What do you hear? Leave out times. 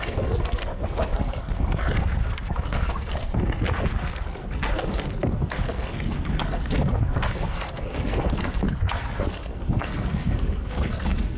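Kayak paddling on a creek: paddle strokes splashing and dripping water, with a steady low rumble of wind on the microphone.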